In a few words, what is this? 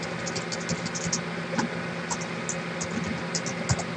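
keyboard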